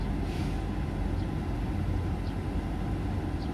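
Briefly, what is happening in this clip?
Steady low outdoor rumble with a faint steady hum, and scattered faint short clicks throughout.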